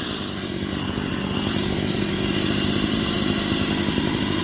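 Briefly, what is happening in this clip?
Chainsaw cutting through a fallen tree.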